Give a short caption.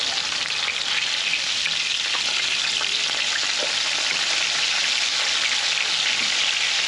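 Cornstarch-dredged sand dab frying in 350–375 °F oil in a cast-iron skillet.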